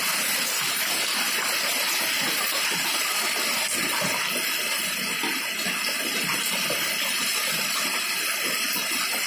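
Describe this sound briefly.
Rain falling on foliage, a steady hiss that slowly eases over the span, with a few separate drips tapping on leaves.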